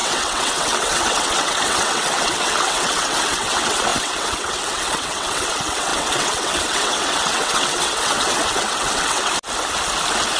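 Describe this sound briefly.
Shallow stream rushing steadily over rocks, with two momentary dropouts.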